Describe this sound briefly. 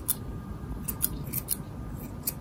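Curved grooming scissors trimming a Bichon Frisé's fur: faint, crisp snips in short, irregular runs.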